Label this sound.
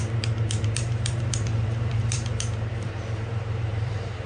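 fishing reel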